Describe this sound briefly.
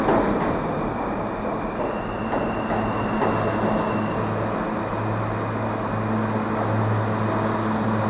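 New York City subway train pulling into a station and passing close by: wheels clack over rail joints, with high-pitched squeals as the cars go past.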